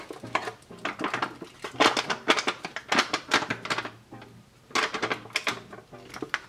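Foil-laminate MRE retort pouch crinkling and crackling in the hands as it is squeezed to empty the chicken stew, a dense run of irregular crackles with short pauses.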